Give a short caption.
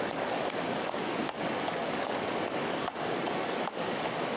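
Wooden pestle pounding garlic and fresh spices into a paste in a mortar.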